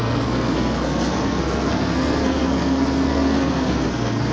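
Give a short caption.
Scania N94UD double-decker bus engine and drivetrain heard from inside the passenger saloon while the bus is on the move.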